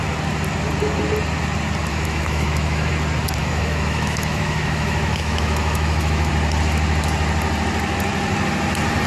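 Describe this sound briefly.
Open wood fire crackling, with scattered sharp pops, over a steady low engine-like hum that is the loudest sound.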